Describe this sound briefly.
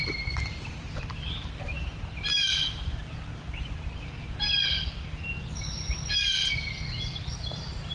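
Wild birds calling: one bird repeats a short, multi-note call several times, with smaller chirps in between, over a steady low hiss from the trail camera.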